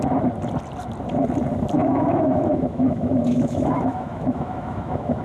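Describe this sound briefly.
Wind buffeting the microphone: a low, uneven rumble that swells in gusts and falls back.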